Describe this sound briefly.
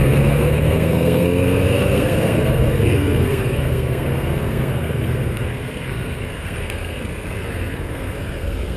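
Road traffic rumble and wind rushing over a bicycle-mounted camera's microphone while riding in congested traffic.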